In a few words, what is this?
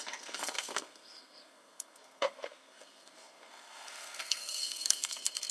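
songbird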